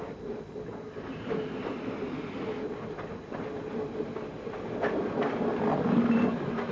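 Narrow-gauge steam train running into a station, with wheels clattering and coupling clanks that grow louder about four and a half seconds in, heard on an old film soundtrack.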